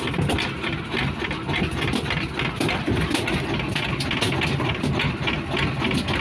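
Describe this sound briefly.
Small boat's engine running steadily at idle, with frequent sharp clicks and knocks over the hum.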